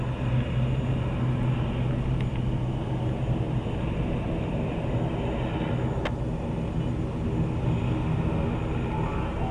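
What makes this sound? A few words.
turboprop aircraft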